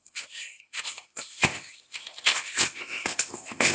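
Cardboard box and packaging being handled as the box is opened: a quick, irregular run of rustles, scrapes and crinkles from cardboard, a paper instruction sheet and plastic wrap.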